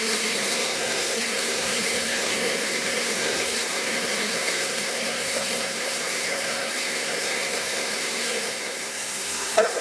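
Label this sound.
steam locomotive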